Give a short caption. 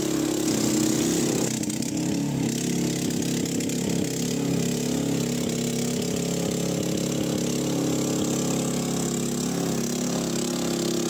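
Tracked mini dumper's small engine running steadily.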